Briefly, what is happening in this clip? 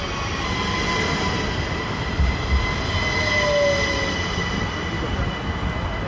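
SNCB Siemens Desiro electric multiple unit arriving at the platform and slowing to a stop: rolling rumble with a thin whine of steady high tones, some sagging slightly in pitch, from the traction drive and brakes.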